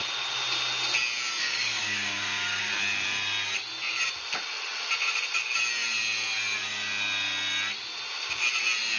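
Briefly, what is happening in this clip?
Angle grinder cutting off the protruding ends of steel bolts.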